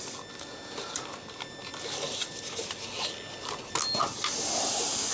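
Gloved hands handling power-supply cables and connectors inside a computer case: faint rustling with a few light clicks and scrapes.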